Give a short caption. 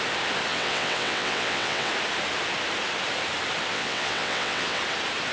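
Fine rain pattering on a roof and on garden leaves.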